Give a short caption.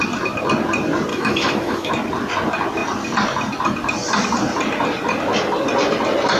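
Model railway trains running.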